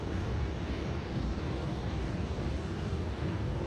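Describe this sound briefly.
Steady drone of offshore oil platform machinery: a constant low hum held under an even rushing noise of wind across the open deck.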